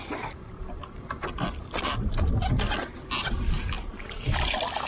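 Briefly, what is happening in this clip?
Cast net being thrown and hauled back into a small skiff: irregular splashing and dripping water, with knocks and rattles of the net and its lead weights against the hull.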